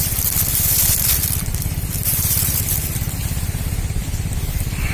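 Spinning fishing reel being cranked with a rattling, rustling sound as a hooked fish is reeled in and lifted from the water, loudest in the first few seconds. A steady low engine drone runs underneath.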